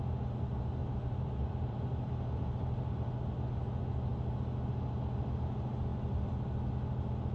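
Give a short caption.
Engine of a Mercedes-Benz Citaro C2 LE bus running at a steady, unchanging pitch, heard from inside the passenger cabin at the rear near the engine.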